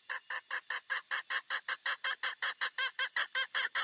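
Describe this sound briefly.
Junglefowl lure recording.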